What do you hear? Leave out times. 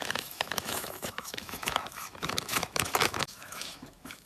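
Close-miked chewing and crunching of spicy latiao, a Chinese gluten-strip snack.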